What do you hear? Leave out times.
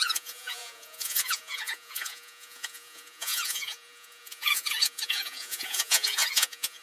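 Irregular scratching, rubbing and clicking from wood veneer edge banding being worked with a household iron to melt its hot-melt glue down, over a steady faint hum.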